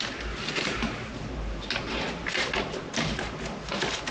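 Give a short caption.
A folded paper instruction sheet being handled and unfolded.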